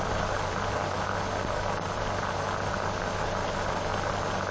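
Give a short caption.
Steady hiss and hum of an old optical film soundtrack, even and unchanging, with no other sound.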